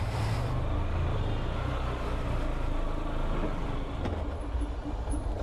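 Lifan KPT 150 motorcycle's single-cylinder engine running steadily.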